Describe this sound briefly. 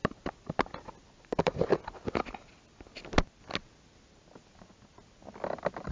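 Handling noise of an action camera in its waterproof housing: a series of sharp clicks, knocks and rubbing as the camera is touched and adjusted.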